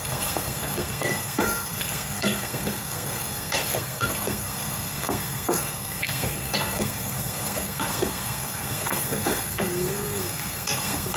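Shrimp sizzling in a frying pan while a wooden spatula stirs and turns them, its taps and scrapes on the pan coming irregularly about once a second.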